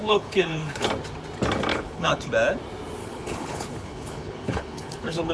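A man's voice in short snatches, not making out words, with a couple of light knocks and a steady low hum underneath.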